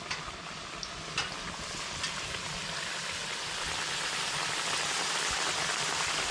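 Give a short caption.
Chips deep-frying in hot oil in a metal wok.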